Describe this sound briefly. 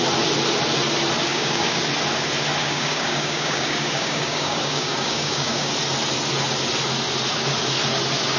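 Needle-hole perforating rewinder for plastic film running: a loud, steady mechanical hum and whir from its motors and rollers.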